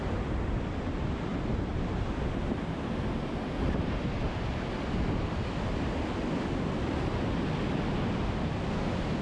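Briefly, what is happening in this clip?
Sea surf breaking along a pebble shore and washing against a breakwater of concrete tetrapods: a steady, unbroken rush of white water.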